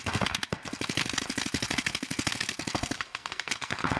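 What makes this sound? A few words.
paintball marker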